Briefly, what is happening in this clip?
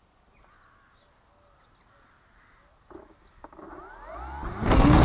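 Crows cawing now and then in the background, faint.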